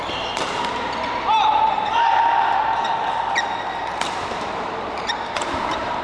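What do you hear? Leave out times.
Badminton rackets striking the shuttlecock again and again in doubles rallies.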